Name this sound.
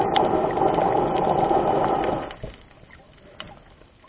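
underwater breathing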